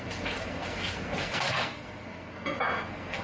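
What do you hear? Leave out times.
Microwave oven being loaded and shut, several knocks and clunks of the door and bowl.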